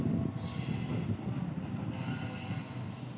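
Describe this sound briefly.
GEU40 diesel-electric locomotive hauling an express train slowly past a station platform: steady rumble of the engine and wheels.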